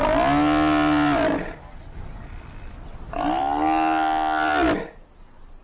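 Cape buffalo cow bellowing twice, each a long call of about a second and a half rising at the start and falling away at the end: the distress calls of an injured buffalo pinned by a lioness.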